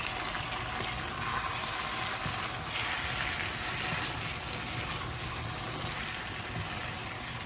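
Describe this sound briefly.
Chicken pieces frying in a nonstick pan as the masala gravy cooks down dry.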